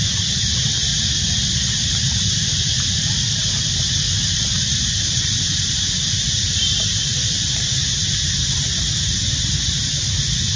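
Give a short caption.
Steady outdoor ambience: a constant high-pitched insect drone over a low rumble.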